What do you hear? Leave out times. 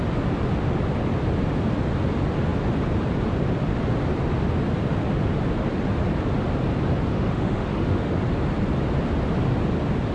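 River whitewater rushing over rocky ledges: a loud, steady, unbroken rush of water.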